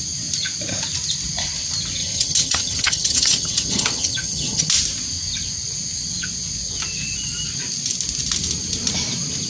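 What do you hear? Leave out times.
Wood fire crackling under a wok, with irregular sharp snaps and clicks, over a steady high-pitched insect drone.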